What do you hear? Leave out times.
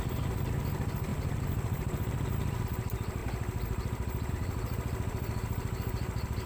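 Caterpillar 120H motor grader's diesel engine running steadily as the grader works forward with its blade down, levelling a gravel road.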